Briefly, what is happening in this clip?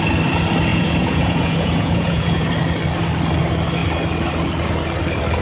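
Large rotary snow blower truck working, its heavy engine running with a steady hum under a dense rushing noise from the blower throwing snow.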